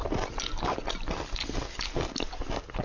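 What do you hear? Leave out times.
Close-miked chewing and crunching of whole raw shrimp, with many short crisp crunches in quick succession as the shell-on shrimp are bitten and chewed.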